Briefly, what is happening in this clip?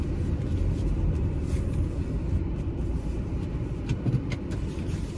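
Car cabin noise while driving slowly.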